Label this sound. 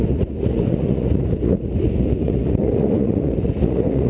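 wind noise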